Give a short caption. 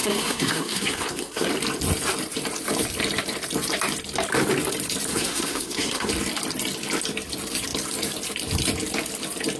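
Water sloshing and splashing in a basin of soapy water as metal fan parts are scrubbed with a brush.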